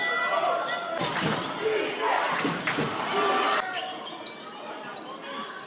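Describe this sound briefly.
Basketball game sound in a gym: the ball bouncing on the hardwood, sneakers squeaking, and crowd and player voices.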